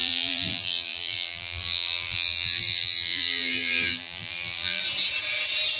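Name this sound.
power tool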